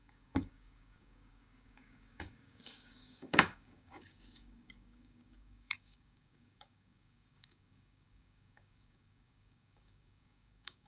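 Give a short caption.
Small hand tools clicking, tapping and scraping against the plastic and metal barrel of a Microsoft LifeCam Cinema webcam as it is taken apart. The sharp clicks come singly at irregular spacing.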